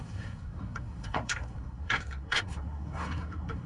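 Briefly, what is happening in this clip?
Scattered sharp metallic clinks and knocks of hand tools and parts being handled under a car during clutch work. Some come singly and some in quick clusters.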